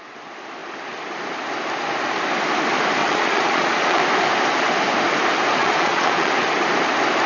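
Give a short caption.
Shallow, stony river rushing over rocks.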